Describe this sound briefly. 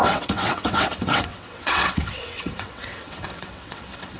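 Steel knife blade stropped by hand on a leather strop charged with polishing compound: irregular rubbing strokes with sharp clicks as the blade touches down.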